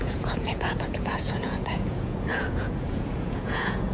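Soft whispering in a few short, breathy bursts, with small clicks in the first two seconds.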